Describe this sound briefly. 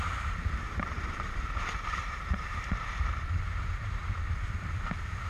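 Wind buffeting an action camera's microphone at skiing speed, with the hiss and scrape of skis running over groomed snow.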